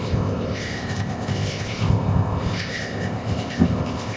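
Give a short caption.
Backpack brush cutter with a 45 cm blade running steadily at working speed, trimming a hedge.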